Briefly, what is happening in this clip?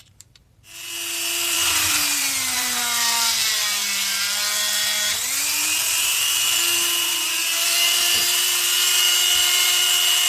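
Flexible-shaft rotary tool grinding a hole in a PVC disc.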